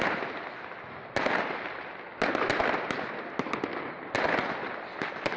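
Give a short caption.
Aerial fireworks going off in a dense, unbroken barrage.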